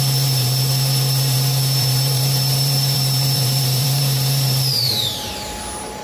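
Fryer MC-10 vertical machining center's CAT 40 spindle running at its top speed of 8,000 RPM with a steady high whine over a low hum. About four and a half seconds in it is shut off, and the whine falls in pitch as the spindle spins down.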